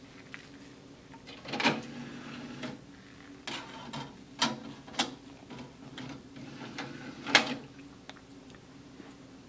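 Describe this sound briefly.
Disc tray of a Zenith XBV713 DVD/VHS combo player being loaded: a series of mechanical clicks and clunks as a disc is set in the tray and the tray shuts.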